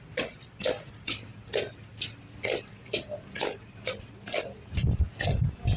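Marching boots of a squad of cadets striking wet paving in step, faint, about two footfalls a second. Heavier low thuds join in near the end.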